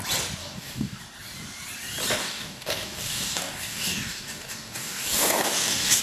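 Radio-controlled monster truck driving hard on a concrete floor: its motor whines, rising in pitch as it speeds up twice, with a few sharp knocks from the truck striking wooden ramps and landing.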